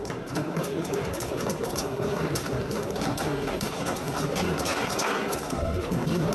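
Foosball table in play: quick sharp knocks and clacks of the ball, the figures and the rods, with a few louder clusters of hits about four and a half and six seconds in.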